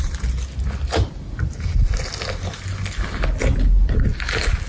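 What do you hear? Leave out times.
Glossy slime being squished, folded and stretched by hand through a layer of foam beads, giving irregular clicks and crackles with short sticky squelches.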